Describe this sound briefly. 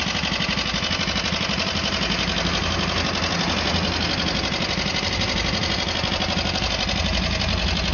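1958 Honda Super Cub C100's 49cc single-cylinder four-stroke engine, freshly overhauled with a new piston, idling steadily.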